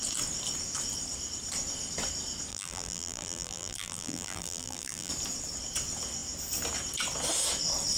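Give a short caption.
Close-up mukbang eating: a man chews chicken curry and rice eaten by hand, with wet chewing, lip smacks and many small sharp mouth clicks. A steady high-pitched trill runs underneath throughout.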